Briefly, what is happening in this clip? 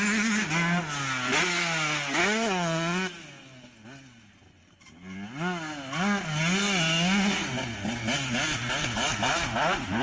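KTM 144 SX single-cylinder two-stroke motocross bike ridden hard around a dirt track, its engine note climbing and dropping again and again as it revs through the gears and backs off.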